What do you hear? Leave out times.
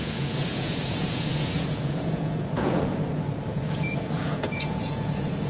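Steady machine hum of shop machinery in a large workshop.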